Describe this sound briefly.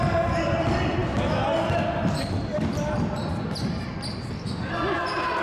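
Basketball game sounds in an echoing gym hall: the ball bouncing on the hardwood court, with voices calling out across the hall.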